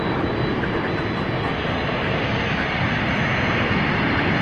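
Business jet's twin rear-mounted turbofan engines during a high-speed runway roll: a steady rush of jet noise with a thin high whine over it, growing a little louder toward the end.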